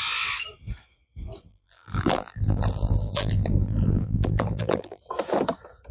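Wind rumbling on the microphone in gusts, with a short hiss at the very start and scattered knocks and scrapes from a garden hose and sprayer nozzle being gathered up beside a plastic tub.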